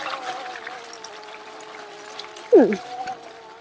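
Oset 24R electric trials bike's motor whining steadily under way, its pitch easing down slightly and then rising again near the end.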